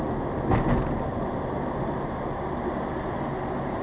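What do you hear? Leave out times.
Steady road and engine noise of a car cruising on a highway, heard from inside the cabin.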